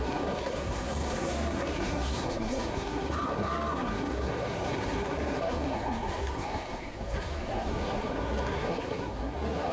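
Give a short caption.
Train running along the track, its wheels clattering in a steady rhythm.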